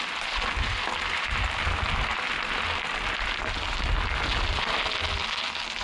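Bike tyres rolling over a loose dirt and gravel trail: a steady crunching noise with many small scattered clicks and rattles.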